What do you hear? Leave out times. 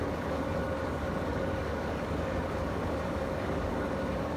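Kirloskar KCX3 reciprocating ammonia refrigeration compressor running steadily on its V-belt drive: an even, unbroken machine noise with a few steady tones through it.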